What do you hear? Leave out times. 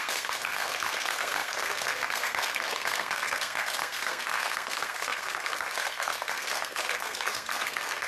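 Audience applauding: many hands clapping in a dense, even patter that starts suddenly and holds steady.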